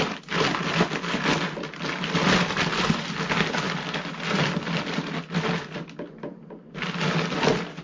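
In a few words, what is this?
plastic bag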